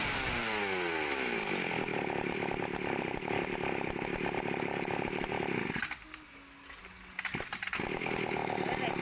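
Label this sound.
chainsaw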